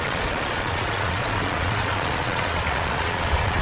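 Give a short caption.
Steady rain falling.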